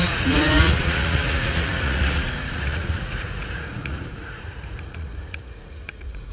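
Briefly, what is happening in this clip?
Yamaha YZ125 single-cylinder two-stroke dirt bike revving and accelerating.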